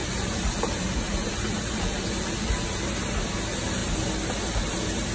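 Steady rushing noise of several pots cooking on the stovetop, boiling and sizzling, with a light scrape of a spatula stirring food in a foil baking pan.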